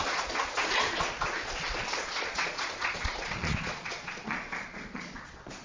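Audience applauding, many hands clapping at once. The applause slowly dies down, then cuts off suddenly near the end.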